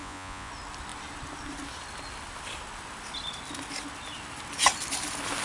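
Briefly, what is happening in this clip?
A Staffordshire bull terrier running close by across grass with a stick in its mouth: a patter and rustle of paws and body.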